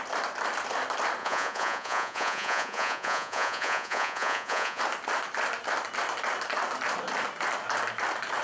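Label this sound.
crowd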